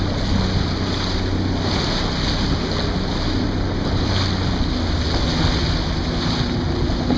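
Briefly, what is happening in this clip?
Wind gusting on the microphone over choppy sea, with the low steady hum of a boat's engine.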